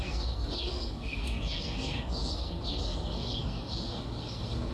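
Small birds chirping faintly and repeatedly, about two to three short high chirps a second, over a faint low hum.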